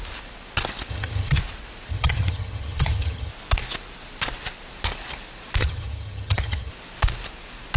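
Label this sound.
taps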